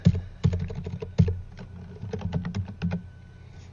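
Computer keyboard typing: keystrokes deleting and retyping the text of an entry field, in an irregular run of clicks that is dense for about a second and a half, then sparser.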